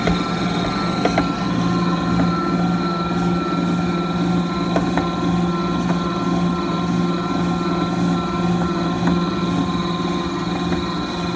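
Haussler stand mixer running while kneading dough: a steady motor hum with a thin high whine above it, broken by a few faint clicks.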